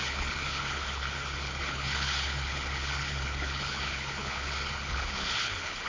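Boat motor running at a steady pitch under a constant rush of water along the hull. The engine's hum drops away about five seconds in, leaving mostly the water and wind noise.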